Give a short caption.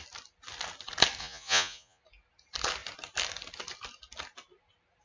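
A trading-card pack's wrapper crinkling and tearing as it is opened by hand, in two spells of rustling.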